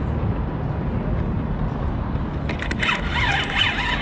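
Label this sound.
fishing reel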